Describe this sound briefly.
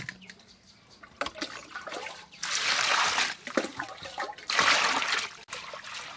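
Small river fish being washed and rubbed with salt by hand in water in a stainless steel bowl: sloshing and splashing in bursts, with an occasional sharp knock against the bowl.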